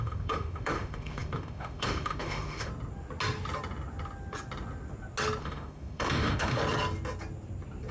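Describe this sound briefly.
Metal spatula knocking and scraping against a steel wok while stir-frying sliced carrots: irregular sharp clinks and short scrapes, a couple of dozen spread unevenly through the time.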